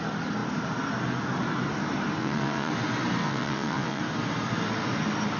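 Steady road and tyre noise heard inside the cabin of a Bolloré Bluecar electric car driving along a city street, with no engine note.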